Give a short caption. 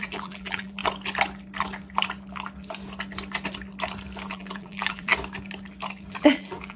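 Mini pig eating mushy food from a stainless steel bowl: irregular wet smacking and slurping.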